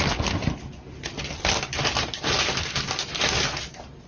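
Clear plastic bag crinkling and rustling as it is handled, in irregular crackly bursts with a short lull about a second in; the rustling stops just before the end.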